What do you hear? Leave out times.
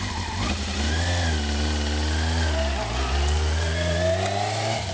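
Honda CBR sport motorcycle's engine, just started, running at a fast idle with a few blips of the throttle.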